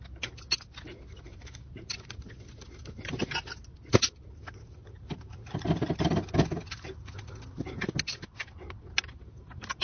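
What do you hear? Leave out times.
Metal oil and coolant lines and their fittings clinking and rattling against cast-iron turbo and manifold housings as they are fitted by hand: scattered sharp clicks and taps.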